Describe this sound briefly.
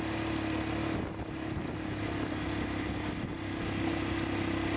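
ATV (quad bike) engine running steadily at riding speed, its pitch drifting slightly up and down, over a constant rushing noise.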